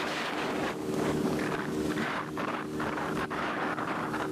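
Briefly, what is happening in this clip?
Motorboat engine running steadily under way, with water rushing past and wind buffeting the microphone.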